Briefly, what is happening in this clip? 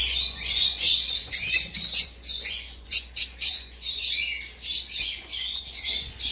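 Many caged pet birds chirping and calling in quick, overlapping bursts.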